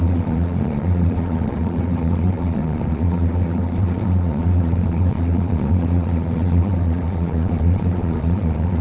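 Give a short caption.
Steady low hum with a faint hiss: room background noise of the recording, with no distinct events.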